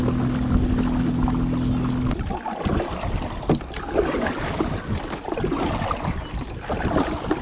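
Sounds from a fishing kayak on the water: a steady low hum that stops about two seconds in, followed by uneven knocking and rustling.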